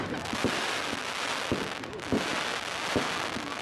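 Fireworks display: a continuous crackle of sparks bursting, broken by about six sharp bangs of shells going off in quick succession.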